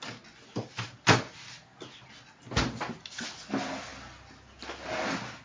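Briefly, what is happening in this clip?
Metal spoon clinking against a ceramic mug.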